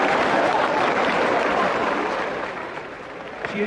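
Audience applause after a joke's punchline, dying away gradually over the last couple of seconds.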